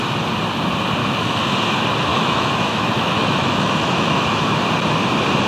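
Steady wash of ocean surf below the nest, with wind on the microphone; no eagle calls.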